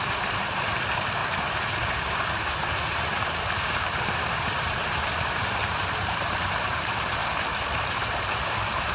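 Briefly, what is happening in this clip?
Small artificial garden waterfall pouring over rocks into a pool: a steady rushing and splashing of water. A low rumble swells and fades underneath it a few times.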